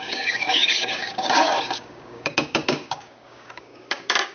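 A spoon stirring chai tea in a stainless steel saucepan, scraping and clattering against the pot for about two seconds. Then comes a quick run of sharp clicks, and two more near the end.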